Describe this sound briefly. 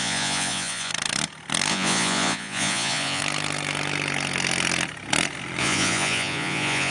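Kubota tractor's diesel engine, fitted with a loud aftermarket exhaust, working hard. Its pitch rises and falls again and again as the throttle is opened and eased, and the sound breaks off abruptly several times.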